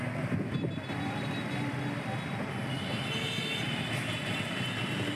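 Road traffic: a steady mix of passing buses, rickshaws and motorcycles. A faint high tone joins about two and a half seconds in.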